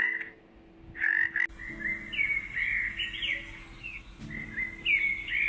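A frog calling, two calls with a short gap between them, then from about a second and a half in a bird giving a run of short, rising and falling chirps.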